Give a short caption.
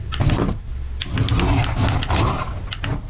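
Small battery-powered RC stunt car driving and tumbling on a tabletop: its plastic body and wheels clatter and knock in irregular bursts as its motors run in spurts.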